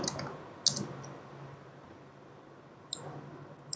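A few separate, short computer mouse clicks, about a second in and again just after three seconds and near the end, over faint room hum.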